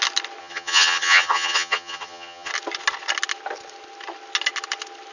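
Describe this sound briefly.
Scissors cutting thin grey cardboard: irregular sharp snips and clicks, with cut pieces handled and set down on a cutting mat.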